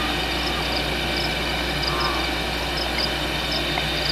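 Swamp ambience: short, high chirps from small calling creatures, often in pairs, repeating every half second or so over a steady low hum.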